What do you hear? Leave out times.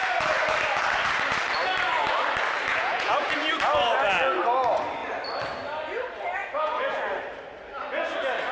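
Youth basketball game in a gym: a ball bouncing on the hardwood floor, scattered knocks and shoe noise, and the voices of players and spectators echoing in the hall.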